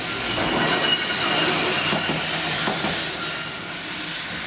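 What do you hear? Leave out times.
Keifuku Electric Railroad tram passing over a level crossing.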